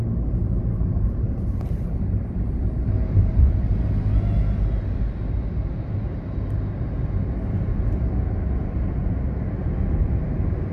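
Steady low rumble of a car driving on the road, engine and tyre noise, heard from inside the moving car.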